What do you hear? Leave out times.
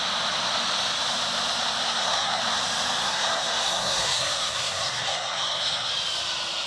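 Three-engine Dassault Falcon 7X business jet taxiing close by: its turbofans run with a loud, steady rush and a high whine.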